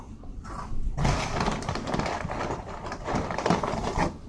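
A crinkly plastic bag of pita chips being handled: a dense crackling rustle that starts about a second in and lasts about three seconds.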